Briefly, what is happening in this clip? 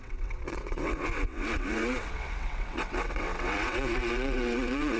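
1996 Honda CR500's single-cylinder two-stroke engine ridden hard on a motocross track, revving up and backing off over and over as the throttle is opened and shut through the corners. A steady low rumble of wind runs under it on the helmet-mounted camera.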